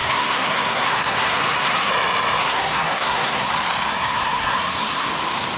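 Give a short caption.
City street ambience in deep cold: a steady hum.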